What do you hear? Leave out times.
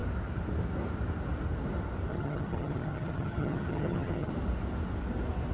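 Keikyu 1000-series electric train with Toshiba IGBT-VVVF traction running along the line, heard from inside the car: a steady rumble of wheels on rail.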